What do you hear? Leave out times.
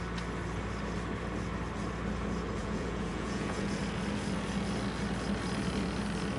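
A motor running steadily, a constant low mechanical drone with no change in pitch.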